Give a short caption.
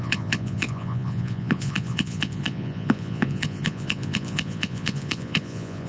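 Machete chopping at a thin woody stem at ground level.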